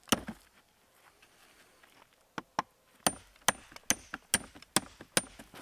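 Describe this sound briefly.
Nails being driven into weathered pallet wood with the back of a hatchet.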